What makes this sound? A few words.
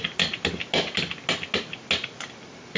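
paint brayer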